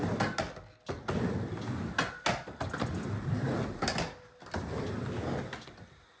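Skateboard wheels rolling on a mini ramp: three passes back and forth, each a rumble that swells and fades, with sharp clacks of the board at the turns. The rolling stops about a second before the end.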